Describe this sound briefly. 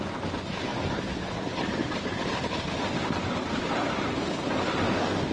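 Snowboard sliding and carving over slushy spring snow, a steady scraping hiss, with wind buffeting the microphone.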